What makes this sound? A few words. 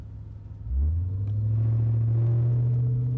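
boat engine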